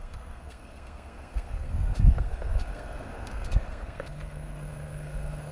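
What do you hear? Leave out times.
Electric motor of a converted Krot walk-behind cultivator, run through a frequency converter, pulling a plough through soil on heavy cast-iron lug wheels.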